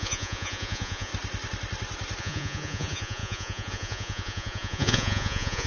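An engine running steadily, with a rapid, even low thudding, growing louder with some clicks near the end.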